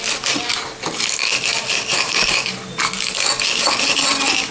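Metal pestle crushing chillies and garlic cloves in a plastic bowl: irregular crunching and squishing strokes as the ingredients are pounded into a paste.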